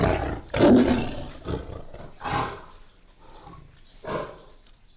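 Tiger roaring in a string of about six short roars, the loudest about a second in, growing weaker toward the end.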